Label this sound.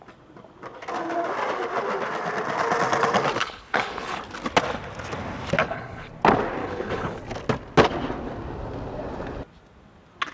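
skateboard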